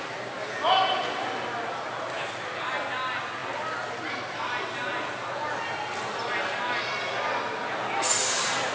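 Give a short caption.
Crowd chatter and overlapping voices echoing in a large hall, over a steady low hum.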